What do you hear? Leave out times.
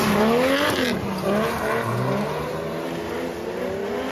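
Two drift cars, one a Toyota Cressida, with engines revving up and down over and over as they slide in tandem.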